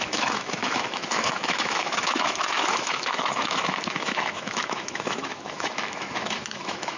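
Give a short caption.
Hoofbeats of a ridden sorrel Thoroughbred mare trotting and cantering on gravel, a quick run of sharp strikes on the stones that swells as she passes close and fades as she moves away.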